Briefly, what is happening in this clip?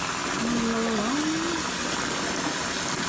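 Bath tap running, a steady rush of water pouring into a bathtub full of bubble-bath foam.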